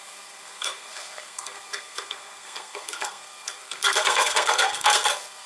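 A thin metal tool scraping and rattling inside the bobbin cavity at the tip of a Singer 29K33 patcher's horn: a few light clicks, then a quick run of rapid ticks about three and a half seconds in, lasting over a second.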